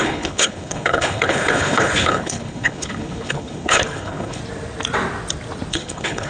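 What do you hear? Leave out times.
A metal spoon clinking and scraping against a plate while someone eats: scattered sharp clicks at irregular intervals, with a few louder ones.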